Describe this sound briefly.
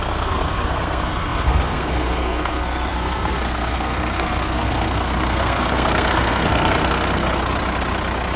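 The diesel engine of a 1995 Ford L8000 truck idling steadily.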